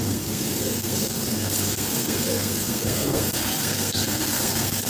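Bread slices deep-frying in hot refined oil in a kadhai on a high flame: a steady sizzle, with a few faint clicks.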